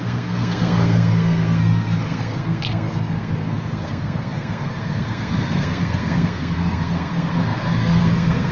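Road traffic: a motor vehicle engine running close by, a low steady hum that swells about half a second in and again near the end.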